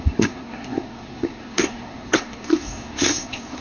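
Someone chewing a chocolate-covered pretzel and caramel cluster: a few faint, sharp crunches of crispy pretzel, spaced irregularly, after a soft thump at the start.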